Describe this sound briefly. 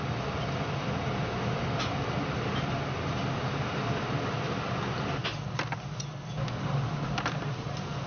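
A row of commercial gas burners running under earthenware soup bowls, making a loud, steady rushing noise with a low hum underneath. Scattered clinks of dishes and utensils come through it.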